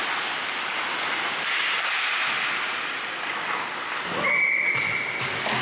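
Ice hockey game in an indoor rink: a steady hiss of skates scraping the ice and play along the boards. A short, shrill whistle blast comes about four and a half seconds in, just after a brief shout.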